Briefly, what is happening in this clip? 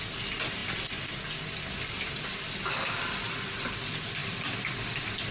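Spring rolls deep-frying in hot oil: a steady sizzle.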